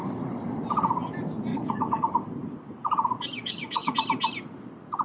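Taiwan barbet calling: short bursts of four or five quick, low hooting notes, repeated about once a second. A higher-pitched bird chirps briefly in the middle, over a steady low background hum.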